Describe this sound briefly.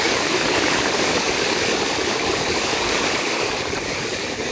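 Surf breaking and washing up onto a sandy beach: a steady rushing noise that swells and eases.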